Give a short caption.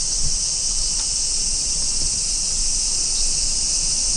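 Chorus of summer cicadas in the surrounding trees, a steady, high-pitched shrill drone that holds unbroken throughout.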